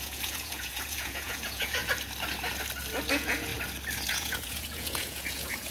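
Domestic ducks quacking in short, repeated calls, over a steady low hum that stops near the end.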